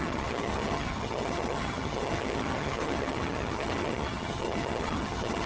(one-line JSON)
{"title": "新中北路249巷18號, Zhongli Dist., Taoyuan City - Railway level crossing", "date": "2017-07-28 06:29:00", "description": "Railway level crossing, Next to the tracks, Cicada cry, Traffic sound, The train runs through\nZoom H6 +Rode NT4", "latitude": "24.96", "longitude": "121.24", "altitude": "133", "timezone": "Asia/Taipei"}